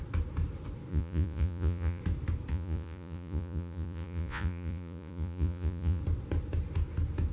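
A long-handled scrub brush smacking down on carpet in a quick run of dull thumps, roughly two to three a second, with a few sharper taps. It is breaking clumps of test dirt into powder.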